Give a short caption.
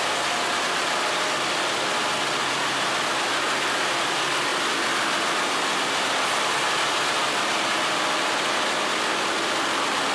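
Ship's engine-room machinery running: a loud, dense, steady mechanical noise.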